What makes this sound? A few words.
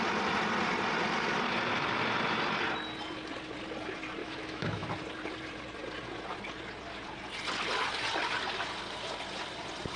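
blender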